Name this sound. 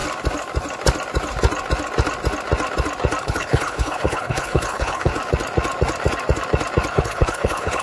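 stationary engine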